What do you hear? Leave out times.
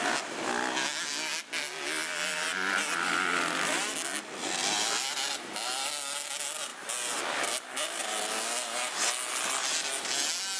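Motocross bike engines revving, the pitch rising and falling again and again as riders work the throttle through the dirt-track corners, with a few short breaks.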